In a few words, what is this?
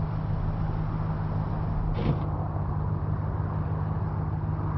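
car engine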